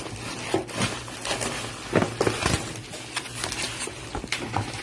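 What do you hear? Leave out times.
Packaging being handled: rustling and crinkling of plastic wrap and cardboard boxes, with scattered light taps and clicks.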